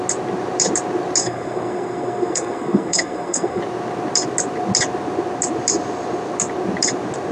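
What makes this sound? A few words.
stylus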